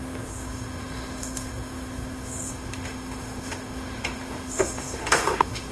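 A few light metallic clicks and clinks as a sheet-metal bracket and a screwdriver are handled against a CD changer's metal chassis, mostly in the second half, over a steady faint hum.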